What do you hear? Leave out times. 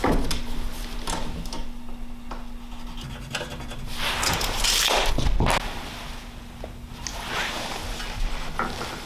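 Handling clatter and clicks of an aluminium angle rail and tape measure.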